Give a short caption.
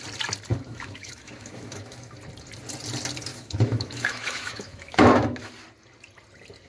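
Tap water running into a stainless-steel sink while a plastic tub is scrubbed with a sponge, with scattered knocks.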